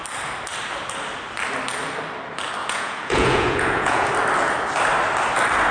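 Table tennis rally: the ball clicking sharply off the bats and the table in quick succession, a few tenths of a second apart. A louder steady hiss of background noise joins about three seconds in.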